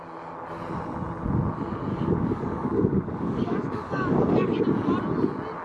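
Wind buffeting the microphone of a camera carried on a moving electric bike: a gusty, uneven rumble that builds over the first second or so and then keeps on.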